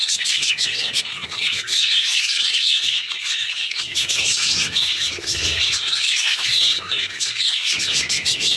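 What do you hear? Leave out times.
A flock of budgerigars chattering without a break, many birds chirping at once in a dense twittering.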